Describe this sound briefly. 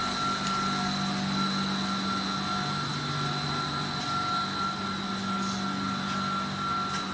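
PVC spike-back anti-slip mat production line running: a steady mechanical hum with a constant high whine from its motors and rollers.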